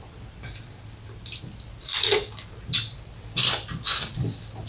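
Crisp celery stalk dipped in ranch being bitten and chewed, a run of sharp crunches, about one or two a second, the loudest a little over one and a half seconds in.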